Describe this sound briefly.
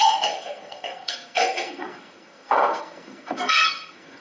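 A metal spoon clinking and tapping against a glass bowl and a small glass sugar jar. A couple of light clicks come first.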